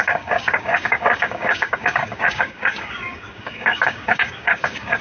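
Stone roller (nora) knocking and crushing peeled garlic cloves on a stone grinding slab (shil). Quick irregular knocks come several a second, with a short pause about two and a half seconds in.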